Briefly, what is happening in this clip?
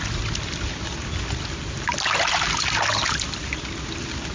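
Water trickling and sloshing around a person wading through a shallow stream, with irregular splashes.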